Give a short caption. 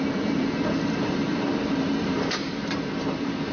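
A large VDF engine lathe running, its big four-jaw chuck and flange workpiece spinning, with a steady mechanical hum and a constant low tone from the headstock drive.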